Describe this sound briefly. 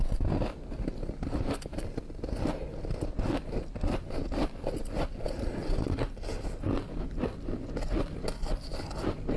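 Shaved ice being bitten and chewed by mouthfuls: a steady run of crisp, close crunches.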